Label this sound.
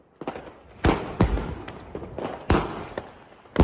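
firework battery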